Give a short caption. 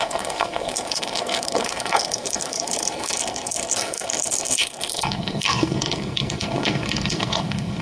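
Plastic telephone handset being taken apart by hand: scattered clicks, scrapes and creaks of plastic and a screwdriver.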